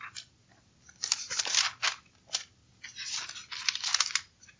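Bible pages being leafed through: several short, faint rustles of thin paper as the pages are turned.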